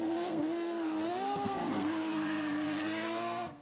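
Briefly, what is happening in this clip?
Rally cars at full throttle on a special stage, one after another: engines rev high and drop sharply on gear changes and lifts, with gravel spraying from the tyres.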